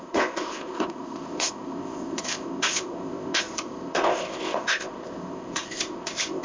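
Two steel spatulas chopping and scraping ice cream on the stainless steel cold plate of a rolled ice cream machine: scattered knocks and clicks of metal on metal, with a longer scrape about four seconds in. The machine's steady hum runs underneath.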